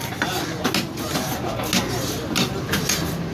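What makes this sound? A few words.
knife chopping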